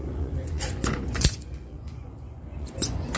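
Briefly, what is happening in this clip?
Electrical wires being handled at a junction box.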